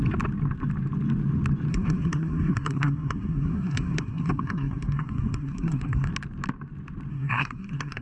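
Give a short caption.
Mountain bike descending a dirt trail, heard from a camera mounted on the bike: a steady low rumble of knobby tyres rolling over dirt, with frequent clicks and rattles from the bike jolting over bumps and roots.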